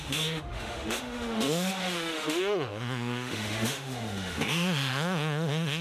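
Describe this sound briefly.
Two-stroke motocross bike being ridden hard on a dirt track, its engine revving up and dropping back over and over as the rider accelerates, shifts and rolls off into turns.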